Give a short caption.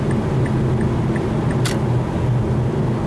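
Steady low rumble of road noise heard inside a car cabin while driving at highway speed, with a few faint clicks.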